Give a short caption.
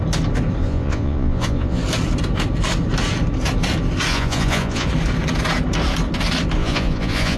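Scissors cutting through wrapping paper.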